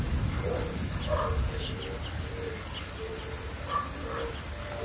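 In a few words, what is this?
thunder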